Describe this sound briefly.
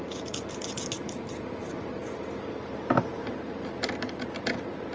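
Small Phillips screwdriver and metal tool clicking and scraping against the screws and metal bracket of a laptop hard drive, in faint, scattered ticks.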